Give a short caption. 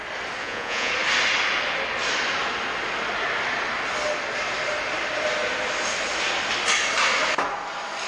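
Ice hockey rink din during play.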